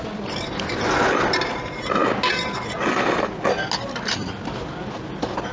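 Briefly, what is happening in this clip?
Tableware clinking: utensils knocking against bowls and dishes at a meal, a run of short, separate clinks.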